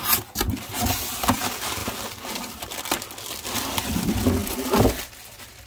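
Plastic air-pillow packing cushions crinkling and rustling as they are handled and lifted out of a cardboard box, with a sharp knock right at the start. The rustling dies down about a second before the end.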